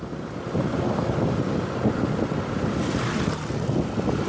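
Wind rushing and buffeting over the microphone of a moving motorcycle, with the bike's running and road noise underneath.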